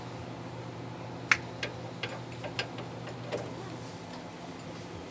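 Ratchet wrench clicking in short, irregular runs while tightening U-bolt nuts on a leaf-spring rear axle, the loudest click about one and a half seconds in.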